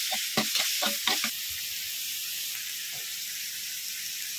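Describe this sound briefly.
Stir-frying in a hot metal wok.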